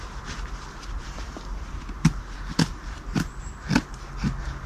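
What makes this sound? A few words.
knife carving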